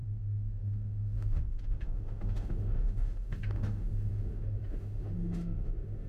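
Detachable gondola cabin rolling into a station: a steady low hum with scattered knocks and rattles as the cabin runs off the cable onto the station rail and through the deceleration tyres.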